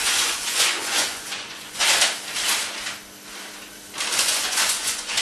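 Thin tissue paper rustling in a series of short bursts as it is handled and smoothed flat over a back, with a longer rustle near the end.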